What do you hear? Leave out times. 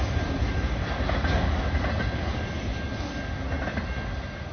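Freight train of auto rack cars rolling past at close range, a steady rumble of steel wheels on rail with clicks as the wheels cross the rail joints.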